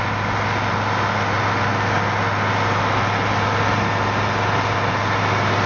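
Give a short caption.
International 966 tractor's 414 cubic inch six-cylinder diesel running steadily under load while mowing hay, with the New Holland 1465 Haybine mower-conditioner running behind it.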